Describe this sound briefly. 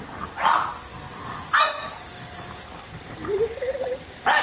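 Dog barking.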